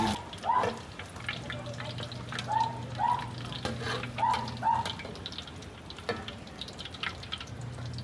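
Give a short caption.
Pork intestine deep-frying in hot oil.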